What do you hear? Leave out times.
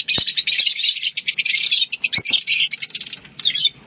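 Caged lovebirds chirping.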